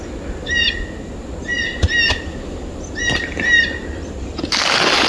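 Several short, high calls from a small animal or bird, singly and in pairs, with a few soft clicks between them. About four and a half seconds in, a loud rustling starts, like something moving quickly through brush or leaves.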